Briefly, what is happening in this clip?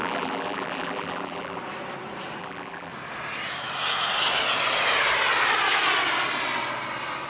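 Radio-controlled model Lockheed T-33 jet with a gas turbine engine making three fly-bys. Its turbine whine and rush swell up and fall away with the pitch dropping as it passes each time.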